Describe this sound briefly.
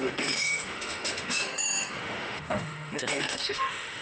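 Metal parts and tools clinking and knocking against a washing machine's frame and base during dismantling.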